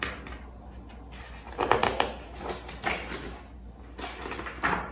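Paper pages of a picture book rustling and flapping as they are leafed through, in several short bursts.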